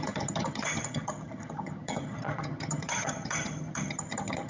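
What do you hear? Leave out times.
Metal spoon and knife clicking and scraping against a glass bowl of thick mayonnaise sauce: a rapid, irregular run of light ticks.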